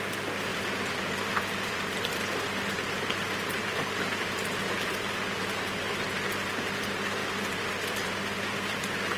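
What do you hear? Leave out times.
Heavy rain falling steadily, a dense even hiss, with a handful of louder single drop hits close by. A faint steady low hum runs underneath.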